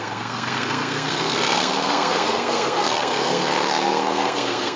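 An engine running steadily, its pitch drifting down and then back up.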